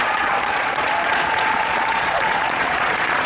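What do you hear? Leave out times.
Large audience applauding steadily, a dense, continuous clapping.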